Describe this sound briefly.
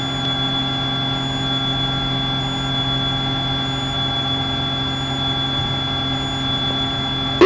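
Diamond DA40's engine and propeller at takeoff power, heard from inside the cockpit: a steady drone under a high whine.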